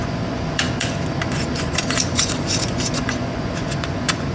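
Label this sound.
laptop parts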